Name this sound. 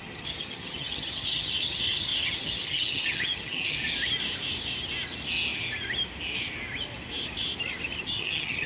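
birds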